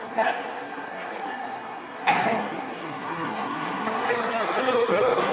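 Starting gun fires once for a sprint start, a single sharp crack with an echoing tail across the stadium, about two seconds in. After it the crowd's noise grows steadily louder into cheering as the race gets under way.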